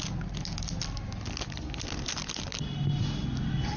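Clear plastic packet crinkling and crackling as hands handle adhesive nipple covers in it, a quick run of sharp crackles for the first three seconds, then fewer.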